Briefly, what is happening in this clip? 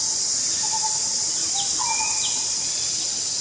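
Steady high-pitched drone of insects, with birds calling over it.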